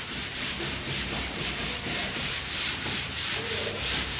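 Sanding sponge rubbed by hand over the dried joint compound on the edge of a plasterboard access panel: quick, even back-and-forth sanding strokes that stop abruptly near the end.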